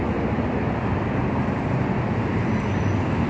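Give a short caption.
Elevated subway train rolling in on the steel track with a steady low rumble.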